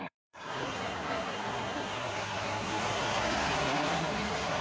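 Highway traffic: tyre and engine noise from passing vehicles, swelling as one comes close and peaking about four seconds in. The sound cuts out completely for a moment just after the start.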